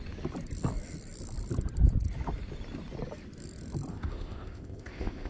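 Fishing reel being wound in short bursts while playing a fish on light line: a fast whirring click from the reel, repeated every second or so. Underneath are wind and water noise and a dull thump about one and a half seconds in.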